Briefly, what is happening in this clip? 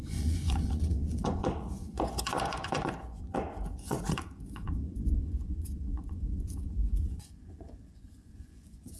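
Hand-work noises on a resin lure body as lead ballast weights are set into their holes and worked flush.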